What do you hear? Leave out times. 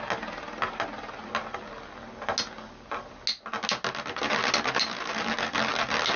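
Two Beyblade spinning tops, Tornado Pegasus and Tornado Lacerta, spinning and clashing in a plastic stadium, with sharp clicks as they strike each other and the walls.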